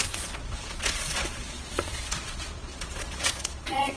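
Clear plastic bag crinkling faintly as it is handled and wiped down with an alcohol wipe in gloved hands, in short, scattered rustles.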